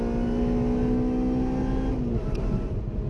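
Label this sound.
car engine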